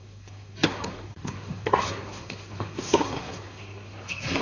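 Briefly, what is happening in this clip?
Tennis doubles rally.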